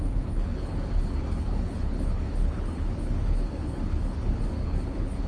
Tunnel University of Kansas, Lawrence, Kansas, USA - KU Tunnel
Recording within pedestrian tunnel at University of Kansas. Sounds of machinery just outside entrance and leaves being swept by wind.